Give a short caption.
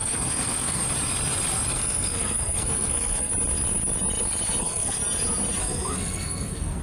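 Freight train of high-sided open wagons rolling past close by.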